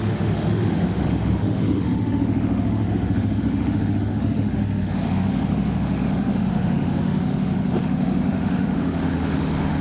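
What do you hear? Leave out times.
Pickup truck engine running steadily under load as a swamped truck is pulled out of the water, its pitch creeping up a little over the span.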